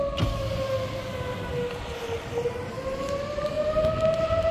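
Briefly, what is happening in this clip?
A siren wailing.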